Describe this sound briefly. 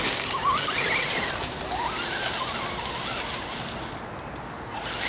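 Electric motor of an Axial RC 4x4 scale jeep whining up and down in pitch with the throttle while its tyres crunch over dry leaves and twigs.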